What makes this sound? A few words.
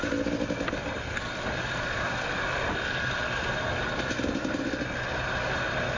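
motorcycle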